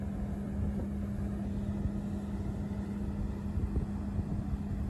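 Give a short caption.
John Deere 9770 STS combine running, a steady engine drone with a strong low hum that holds one pitch throughout.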